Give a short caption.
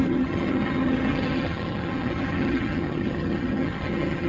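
Kawasaki KX250XC dirt bike's engine revving up and down over and over.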